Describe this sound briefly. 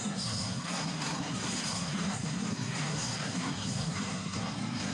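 Freight wagons rolling slowly through the yard points, with brief high wheel squeals and clicks over the rail joints above a steady low rumble.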